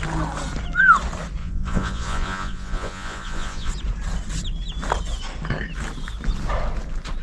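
Bird calls: scattered short high chirps, with one louder arched call about a second in, over a few faint knocks.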